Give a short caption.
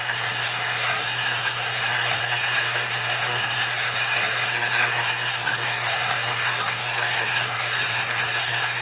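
Small multi-purpose benchtop lathe running steadily under power while the cutting tool takes a 20-thousandths-inch cut, fed by hand at the carriage handwheel.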